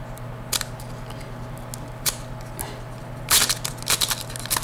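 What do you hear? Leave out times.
Foil trading-card pack wrapper crinkling as it is handled and cut open with scissors.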